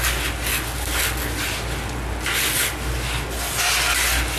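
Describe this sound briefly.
Scratchy rubbing and rustling as a foam pumpkin on bamboo skewers is pushed and worked down into dry moss in a woven wood basket. It comes in several short spells.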